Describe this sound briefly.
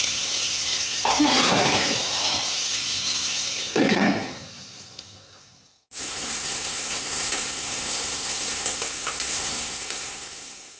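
Red onion slices sizzling in hot cooking oil in a wok while a wooden spoon stirs them.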